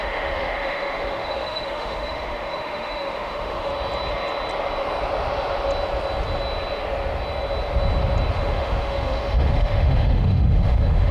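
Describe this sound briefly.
Boeing 767 turbine whine.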